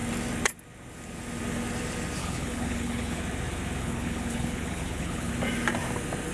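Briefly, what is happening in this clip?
Steady low hum and hiss of an idling truck engine.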